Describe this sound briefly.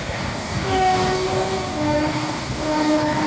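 Steady road traffic rumble.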